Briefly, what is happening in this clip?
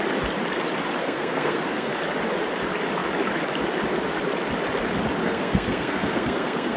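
Mountain stream running over a shallow rocky riffle: a steady, even rush of water.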